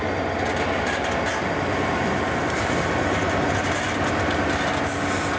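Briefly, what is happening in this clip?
Class 66 diesel locomotive's EMD two-stroke V12 engine running under load with a steady whine as it hauls a freight train slowly past.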